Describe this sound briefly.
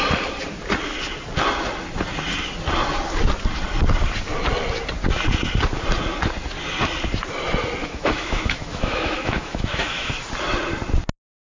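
A hiker breathing hard in quick, regular breaths while climbing a stony mountain path, with footsteps crunching and thudding on the gravel; the hard breathing is from the altitude.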